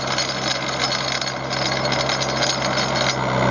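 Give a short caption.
Small auger drill rig running steadily, its engine humming under load while the auger turns and grinds into the ground with a constant rattle; the engine note swells briefly a few times.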